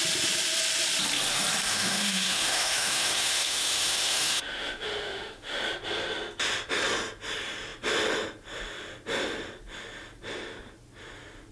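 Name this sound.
faucet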